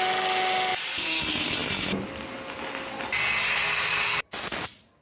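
A run of power-tool sounds cut one after another: a loud motor whine with a steady tone for about a second, then several shorter stretches of motor noise, each changing abruptly to the next, with a brief drop-out near the end.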